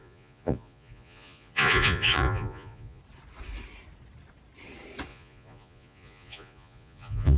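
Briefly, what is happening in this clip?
Metal clinks and knocks as a steel bearing-press guide and the drive-side bearing are fitted onto a Hope RS1 rear hub.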